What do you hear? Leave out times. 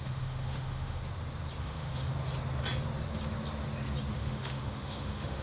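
A steady low buzzing hum that wavers a little in pitch, with a few faint light taps scattered through it.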